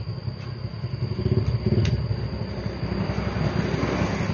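Low rumble of a motor vehicle's engine, swelling louder about a second in and carrying on.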